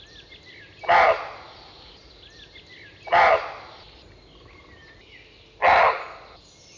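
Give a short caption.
A dog barking.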